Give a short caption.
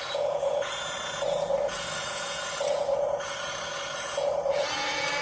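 Huina 1:12-scale RC excavator working its boom and bucket: small electric gear motors whining.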